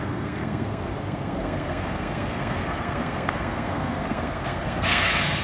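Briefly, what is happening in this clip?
Diesel school buses idling with a steady low rumble.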